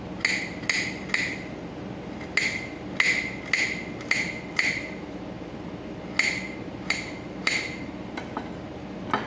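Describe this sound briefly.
Kitchen knife dicing a carrot on a ceramic plate.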